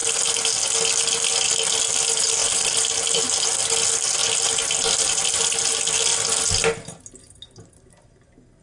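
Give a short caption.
Kitchen sink tap running steadily, the stream splashing into the basin with a steady tone under the splash.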